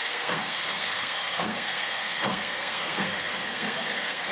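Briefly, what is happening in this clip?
Southern Railway Q class 0-6-0 steam locomotive No.30541 pulling away with its cylinder drain cocks open: a loud hiss of steam.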